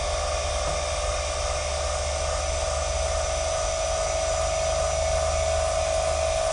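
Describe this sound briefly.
Celestron CGX-L equatorial mount's motor whining steadily on one constant tone as it slews the telescope in right ascension. It is drawing about 0.9 A on this side because the rig is out of balance.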